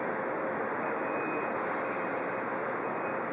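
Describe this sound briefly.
Cobrasma-built São Paulo Metro train (Frota C) pulling into the platform and slowing to a stop, a steady rumble of wheels and running gear with a few faint high squeals.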